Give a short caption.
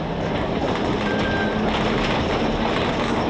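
Vintage electric streetcar running along the track, heard from inside its cab: a steady rumble of wheels on rail with a low hum and occasional clacks over rail joints.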